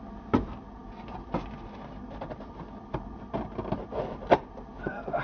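Cedar shingle being handled and pressed into place against the wall, with a few sharp wooden knocks and taps, the loudest about four and a half seconds in, among small scrapes and ticks.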